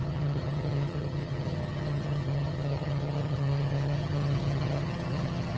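Suzuki GSX-S150's single-cylinder engine, on its stock exhaust, running steadily while the motorcycle cruises on the road.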